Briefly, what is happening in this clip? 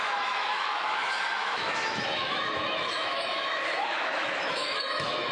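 Live sound of a women's college basketball game: the ball bouncing on the hardwood court under a busy mix of players' and spectators' voices in the gym.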